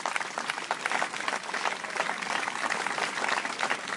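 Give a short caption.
Audience applauding: many hands clapping, starting suddenly and keeping up steadily.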